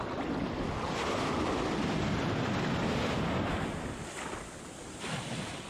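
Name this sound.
sea waves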